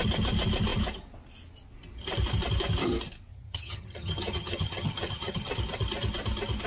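Juki industrial sewing machine top stitching a seam in three runs with short stops between them. Each run is a quick, even needle clatter with a thin motor whine, and the last and longest run starts about three and a half seconds in.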